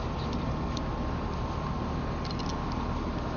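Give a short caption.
A steady low mechanical hum, with faint scattered clicks and scrapes of a knife working through a mullet on a table.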